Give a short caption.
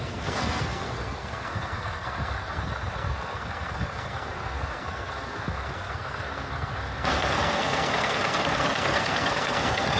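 Scania R520's V8 diesel engine idling steadily with a light diesel clatter.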